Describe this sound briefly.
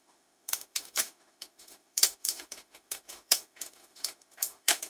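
Plastic toy parts and small metal pieces being handled and set down on a wooden table: irregular light clicks and taps.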